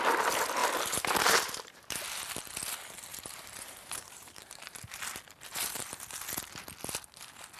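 Slate chips poured from a bucket onto soil: a loud clattering rush for about two seconds. Then lighter clinks and scrapes as the slate pieces are spread around the plant by hand.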